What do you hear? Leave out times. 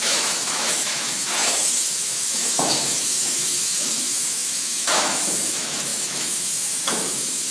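A spray polyurethane foam gun hisses steadily as it atomises and sprays insulation foam, with a few short clicks and knocks through the hiss.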